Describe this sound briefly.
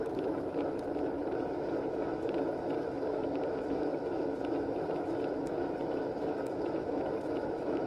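Steady rushing noise of a bicycle being ridden, wind and tyre noise picked up by a bike-mounted camera, with scattered faint ticks.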